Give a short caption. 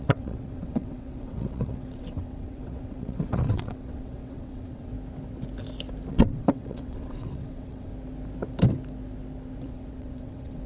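A Central Asian tortoise biting into cucumber.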